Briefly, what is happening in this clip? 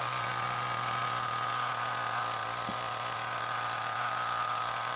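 HPI Firestorm nitro truck's small glow-plug engine running steadily at tickover while still cold. Its idle screw has just been turned down from a setting that was far too high.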